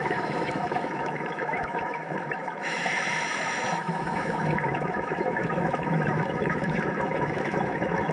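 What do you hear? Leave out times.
Scuba diver breathing underwater through a regulator.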